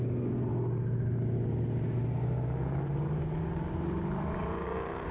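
Cars rolling slowly past along a race-track pit lane, engines running at low revs: a Ford Mustang passes close, followed by a Mazda MX-5. The low steady engine drone rises slightly in pitch through the middle.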